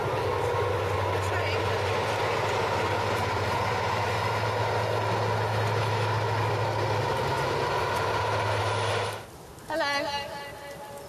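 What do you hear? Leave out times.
An engine running steadily with a low hum, gradually growing louder with a rising rush of noise over it.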